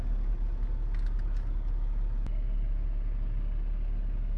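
Land Rover Discovery 4 moving slowly, with a steady low engine and road rumble heard from inside the cabin. A faint click comes about halfway through.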